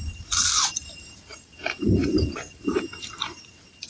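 A person chewing a mouthful of food close to the microphone, with many faint wet mouth clicks. A short loud hiss about half a second in is the loudest sound, and heavier chews follow about two and three seconds in.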